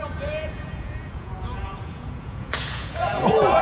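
A baseball bat hitting a pitched ball with one sharp crack about two and a half seconds in, followed at once by players and spectators shouting and cheering.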